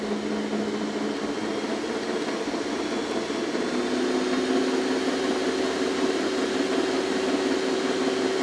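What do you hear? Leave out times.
Electric mixer on its stand running while it kneads a flour-and-water dough, a steady motor whine.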